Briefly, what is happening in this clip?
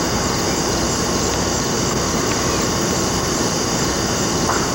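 Steady chorus of insects, crickets or the like, in an overgrown field, over a constant background hiss, with a few faint clicks.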